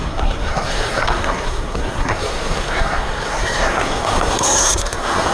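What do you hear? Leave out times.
Footsteps crunching and clicking on loose shoreline rocks as an angler hurries to a rod with a bite, over lapping waves and a low steady hum.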